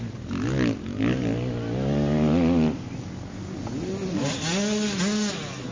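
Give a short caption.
Enduro motorcycle engines revving hard again and again, the pitch rising and falling with each burst of throttle and gear change.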